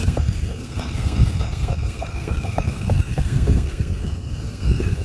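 Steady hiss of black paint spraying from an aerosol-can nozzle driven by air from an inflated inner tube through a plastic hose, over a low rumble of wind on the microphone.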